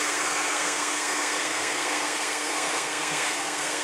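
Hot air rework station blowing a steady hiss of hot air with a steady low hum underneath, heating a 4116 DRAM chip on a circuit board to melt its solder for removal.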